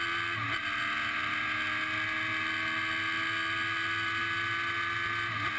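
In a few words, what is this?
race car engine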